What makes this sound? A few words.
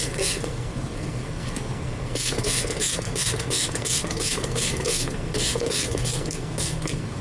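spray bottle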